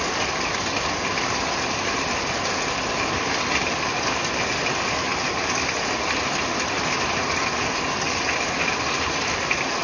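Rain falling steadily on a corrugated sheet roof: a dense, even patter of countless drop impacts.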